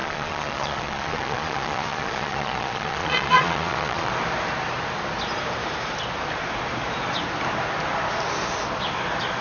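Residential street ambience with a steady traffic hum, and a short car horn toot about three seconds in. Faint high chirps come and go.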